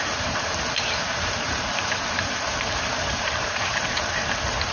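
Steady sizzling hiss of water spinach and fish heads cooking in the pan, with one sharp click about a second in and a few faint ticks.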